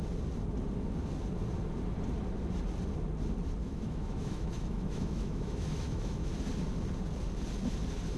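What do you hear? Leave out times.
Steady low rush of gusting crosswind and wet-road noise heard inside a Tesla Model 3's cabin at highway speed.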